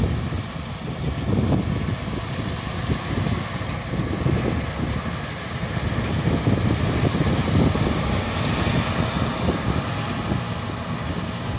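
Changfa CF805N rice combine harvester working in the field: its 95 HP turbocharged engine and threshing machinery run with a steady, loud rumble and a rushing hiss above it.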